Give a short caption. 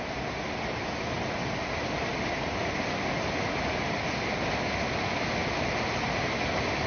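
Heavy rain falling on corrugated metal sheet roofs.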